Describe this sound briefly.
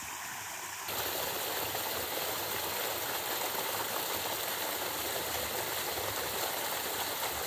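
Creek water running over sandstone ledges at low flow.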